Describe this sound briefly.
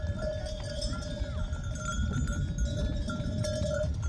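Bells on a crowding flock of goats and sheep ringing steadily, with bleats and the shuffling of the animals underneath.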